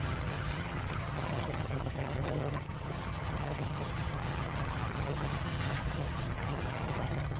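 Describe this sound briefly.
Wind buffeting the microphone over the low rumble of a long freight train of flat wagons passing at a distance.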